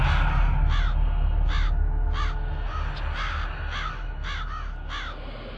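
A crow cawing over and over, about one caw every three-quarters of a second, over a deep rumble that slowly fades and stops right at the end.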